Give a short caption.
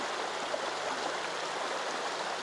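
Small woodland brook's water flowing with a steady rushing sound.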